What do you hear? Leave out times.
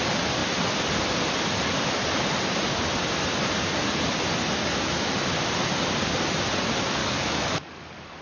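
Waterfall pouring over a curved weir into a pool below: a steady, loud rush of falling water.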